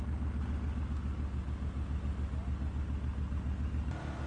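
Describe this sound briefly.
Mercedes-AMG GT S's twin-turbo V8 idling.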